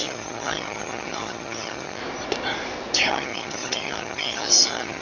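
A man whispering softly, a few breathy hissed sounds standing out over a steady background hiss.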